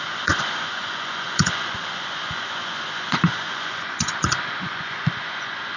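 A handful of single key presses on a computer keyboard, irregularly spaced, the loudest about half a second in, over a faint steady hiss.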